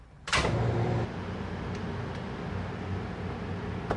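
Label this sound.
CNC machine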